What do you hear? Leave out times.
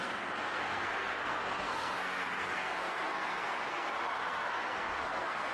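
Jet airliner engine noise: a steady, even roar that neither rises nor falls.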